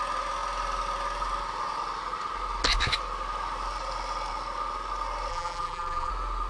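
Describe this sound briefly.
Mini bike's small engine running steadily while the bike is ridden, with a low rumble underneath.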